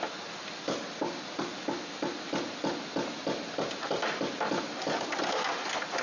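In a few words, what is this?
hammer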